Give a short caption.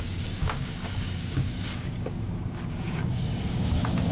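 Cotton rag wiping wood stain onto an oak table top: a soft, uneven swishing of cloth on wood.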